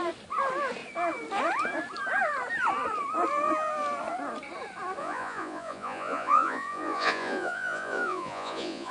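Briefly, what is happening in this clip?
A litter of two-day-old puppies whining and squeaking over one another without a break: many thin, high cries, each rising and falling.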